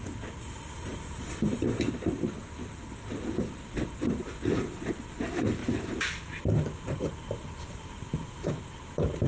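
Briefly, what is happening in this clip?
Irregular metal clinks and taps as the lock ring of a fuel tank's sending unit is worked back into place with a hand tool.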